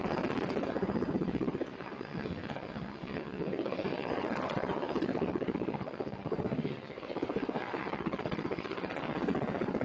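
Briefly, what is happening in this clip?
Helicopter hovering overhead with a slung load, its rotors and engine making a continuous loud thudding noise.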